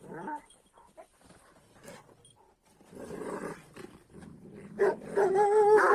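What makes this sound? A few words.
dog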